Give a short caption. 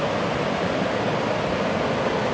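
Steady rush of a rocky mountain stream's water pouring over small cascades and falls.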